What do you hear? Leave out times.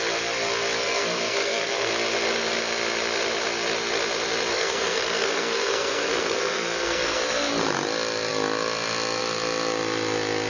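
Makita JV001G 40V XGT barrel-grip jigsaw running steadily while it cuts a curve through 45 mm timber at a 45-degree bevel, on its highest orbital setting with an old blade.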